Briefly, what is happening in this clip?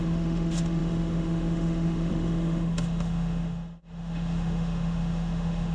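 Heavy truck's diesel engine running at a steady speed.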